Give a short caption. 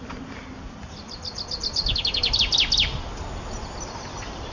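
Birds singing, mostly fast high trills with some softer lower notes, over a low rumble.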